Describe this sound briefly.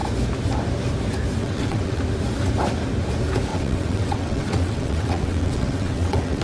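Silicone spatula stirring glue and baking soda in a plastic container: faint, irregular taps and scrapes against the plastic over a low steady room hum.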